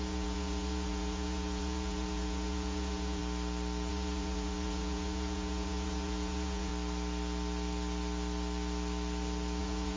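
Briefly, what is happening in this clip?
Steady electrical mains hum, a low buzz with many even overtones, unchanging throughout.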